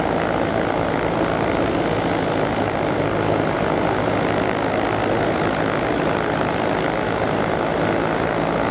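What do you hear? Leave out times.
Boeing 747-8I's four GEnx-2B turbofan engines at high power on the takeoff roll: a loud, steady jet noise with a low hum underneath.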